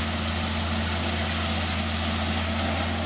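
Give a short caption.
Motor-driven circular sawmill: the drive motor runs steadily.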